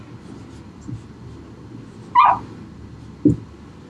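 A dry-erase marker squeaks once, briefly and sharply, on a whiteboard as a figure is written. A soft low thump follows about a second later.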